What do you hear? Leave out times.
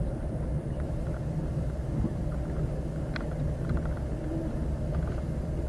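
Steady low rumble of a moving passenger train heard inside the carriage, with faint scattered clicks and rattles.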